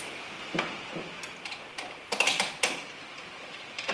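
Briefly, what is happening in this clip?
Scattered clicks and knocks of a car's front bumper being handled and bolted on.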